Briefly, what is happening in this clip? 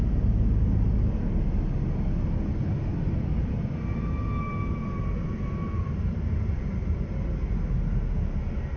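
LiAZ-6213 articulated city bus heard from inside while under way: steady low engine and road rumble.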